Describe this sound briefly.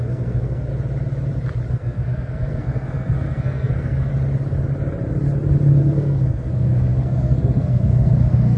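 Road traffic.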